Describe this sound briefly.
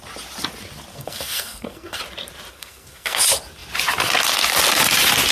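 Brown paper mailer bag crinkling and rustling as a Boston terrier paws at it and tugs it with its teeth.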